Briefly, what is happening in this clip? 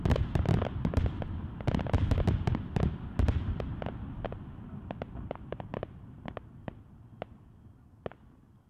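Fireworks display.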